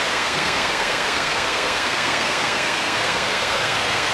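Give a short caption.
Heavy downpour: a steady, even hiss of rain falling on woodland, slowly growing louder.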